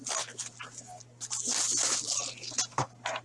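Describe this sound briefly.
Plastic shrink wrap being cut and torn off a sealed hockey-card box: crinkling and ripping in several short bursts.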